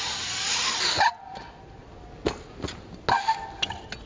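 BMX bike riding in a concrete skatepark bowl: a loud rush of noise for about the first second, then quieter rolling noise with a few sharp clicks and knocks.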